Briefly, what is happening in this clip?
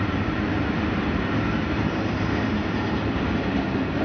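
A long freight train of wagons loaded with steel coils rolling past at a steady pace, its wheels running continuously over the rails.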